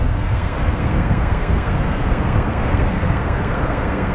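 Hot geyser water rushing steadily over rocks: a loud, even roar with a deep rumble underneath.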